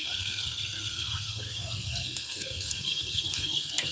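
Steady low rumble of street background with a handful of sharp clicks and taps from utensils and tins as a sandwich is put together on a cutting board, several of them in the second half.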